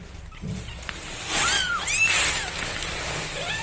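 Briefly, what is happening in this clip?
A litter of newborn kittens mewing while their mother cat grooms them.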